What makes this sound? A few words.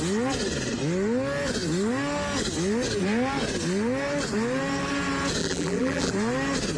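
snowmobile engine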